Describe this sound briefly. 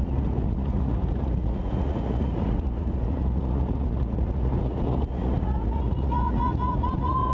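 Steady wind rushing over the microphone of a hang glider in flight.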